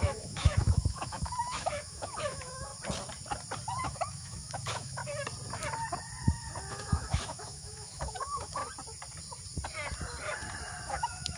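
A flock of free-range chickens, mostly Rhode Island Reds, clucking faintly as they crowd in to feed. Many short, overlapping calls run throughout, with scattered light taps.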